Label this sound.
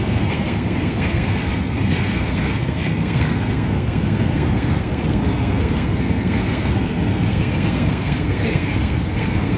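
freight train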